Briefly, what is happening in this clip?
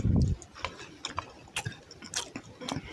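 Close-miked chewing of a handful of rice and fish curry, with many irregular wet mouth clicks.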